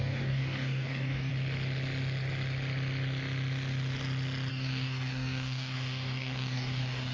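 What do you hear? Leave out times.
A White 1470 pulling tractor's diesel engine running flat out under full load as it drags the sled, a loud, steady drone.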